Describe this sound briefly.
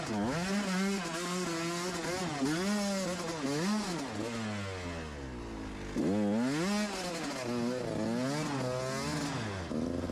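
Dirt bike engine being ridden close up, its pitch rising and falling again and again as the throttle is opened and closed.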